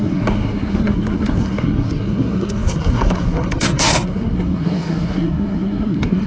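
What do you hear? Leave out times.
Nylon cable tie being pulled tight around a cable bundle.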